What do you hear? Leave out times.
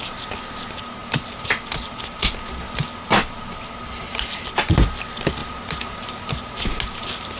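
2015-16 O-Pee-Chee hockey trading cards being flipped through and set down by hand: a scattered run of light clicks and taps.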